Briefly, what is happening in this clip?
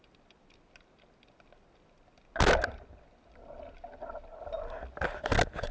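Muffled underwater sound picked up by a camera in a waterproof housing mounted on a speargun.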